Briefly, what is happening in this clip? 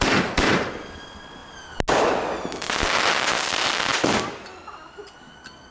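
Aerial fireworks going off.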